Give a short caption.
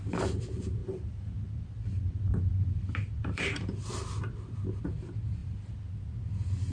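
Plastic snap rat trap being cocked by hand.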